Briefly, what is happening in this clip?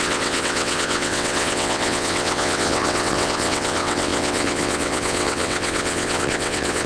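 Engine of a 20-ton crawler bulldozer running steadily as the machine backs over a car.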